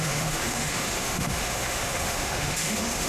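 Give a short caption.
Tomatillo sauce bubbling and sizzling steadily in a hot pan as pieces of cooked chicken are dropped in and stirred, with a spoon knocking against the pan a few times.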